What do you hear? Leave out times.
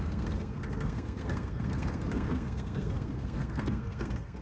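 A vehicle driving along a rough dirt road.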